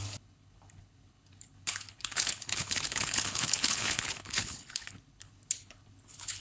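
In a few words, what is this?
frying pan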